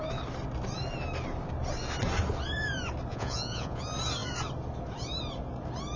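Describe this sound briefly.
Young kittens mewing: short, high-pitched mews that rise and fall.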